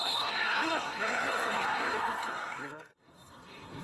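Several men shouting on a football pitch, their voices overlapping, with a short referee's whistle blast just after the start for a foul. The sound breaks off abruptly about three seconds in.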